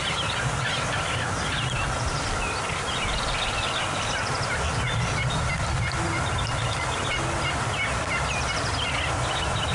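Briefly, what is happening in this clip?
Wild turkeys gobbling faintly in the distance: repeated rapid rattling gobbles from birds on the roost.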